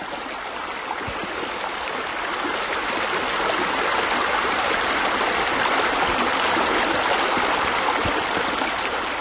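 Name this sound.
water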